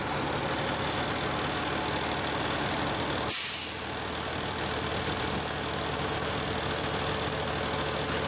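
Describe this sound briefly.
Dump truck engine running steadily to power the hydraulic hoist as the dump bed is raised.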